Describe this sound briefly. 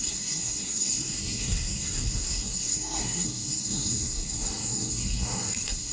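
Insects calling in a steady high-pitched drone over a low rumble.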